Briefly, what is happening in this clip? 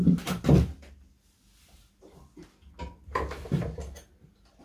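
Metal clatter and knocks from a bench vise being worked while a large nail is set in its jaws, the handle and jaws clanking. Two bursts.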